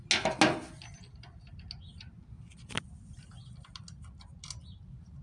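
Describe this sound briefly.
Small metallic clicks and taps of hand tools on the brass fitting of a generator's natural gas regulator as a nut is loosened.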